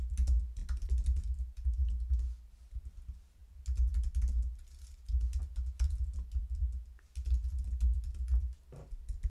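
Typing on a computer keyboard: runs of quick keystroke clicks in several bursts, with short pauses between them.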